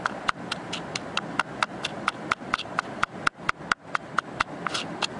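Pestle pounding red chillies and coarse salt in a small bowl: quick, even knocks, about four a second, with the crunch of salt under each stroke.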